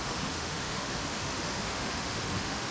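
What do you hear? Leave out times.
Waterfall pouring, a steady, even rush of falling water.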